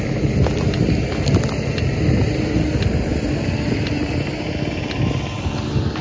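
A mini excavator's engine running steadily, with a few short knocks.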